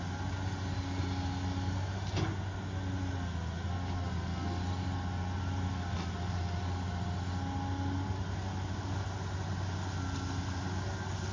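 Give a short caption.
Caterpillar hydraulic excavator's diesel engine running steadily while the machine digs, with hydraulic whining tones that come and go and shift in pitch as the boom and bucket move.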